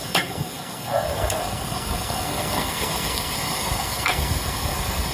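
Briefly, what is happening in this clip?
Metal spatulas stirring chicken pieces in spice paste in a large aluminium wok.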